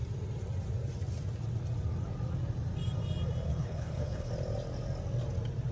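Steady low rumble of street traffic and engines.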